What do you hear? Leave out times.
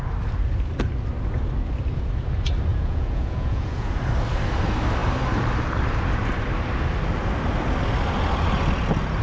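Wind buffeting the microphone of a camera carried on a moving bicycle, a constant low rumble, with road traffic.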